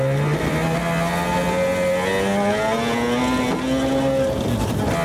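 Mazda RX2 rally car's rotary engine pulling hard under acceleration. Its pitch climbs steadily for about four seconds, then drops sharply as the revs fall away near the end. Under it runs a steady rush of tyres on gravel.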